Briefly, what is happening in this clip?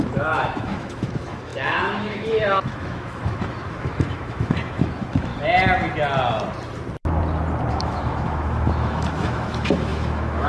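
Hoofbeats of a horse cantering on the dirt footing of an indoor riding arena, a run of soft irregular thuds, with short bursts of voices talking between them.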